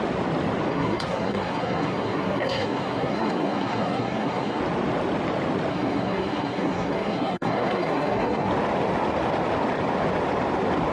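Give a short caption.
Shallow stream running over stones: a steady rush of water that steps up and down in level at a few cuts.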